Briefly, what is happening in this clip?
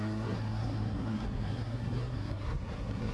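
Kawasaki Versys 650 parallel-twin engine running under way.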